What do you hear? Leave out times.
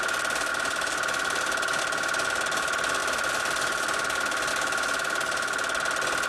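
Film projector running: a steady mechanical whirring clatter with a constant high whine.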